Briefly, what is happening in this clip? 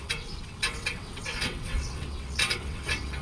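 Irregular metallic clinks and clatters from a front disc-brake caliper and its pads and clips being worked loose and lifted off the rotor.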